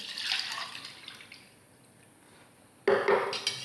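Water poured from a steel jug into a small steel pan for about a second and a half. About three seconds in come a few loud, sharp clinks of steel utensils against the pan as stirring begins.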